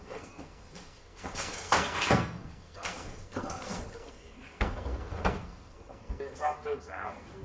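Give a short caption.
Metal clunks and knocks of an aluminum winch box being lowered into a cutout in an aluminum trailer floor and shifted into place.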